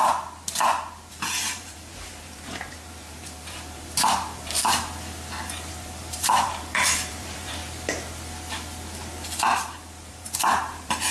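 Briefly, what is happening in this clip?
Santoku knife chopping green bell pepper on a wooden cutting board.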